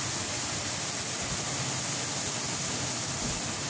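Napa cabbage sizzling in a cast-iron skillet: a steady, even hiss.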